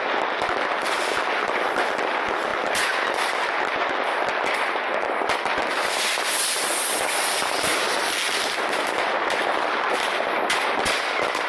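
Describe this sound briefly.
Many fireworks rockets and firecrackers going off at once, a dense, unbroken crackle of overlapping bangs, with a few louder bangs standing out.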